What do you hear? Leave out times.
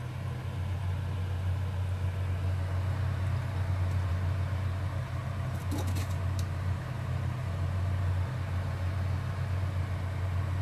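A steady low mechanical hum, with a few light clicks of a wooden spoon against a metal cooking pot.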